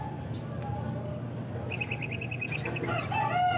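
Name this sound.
rooster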